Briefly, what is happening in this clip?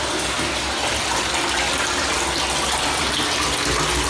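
Water running steadily from a bathtub tap, an even rushing with a faint steady hum under it.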